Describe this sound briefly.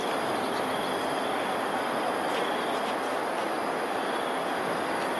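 Insects calling.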